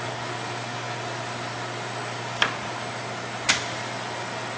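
A 1964 Landis LCHH plain hydraulic cylindrical grinder running under power without grinding, its motors and hydraulic pump giving a steady low hum. Two sharp clicks about a second apart past the middle.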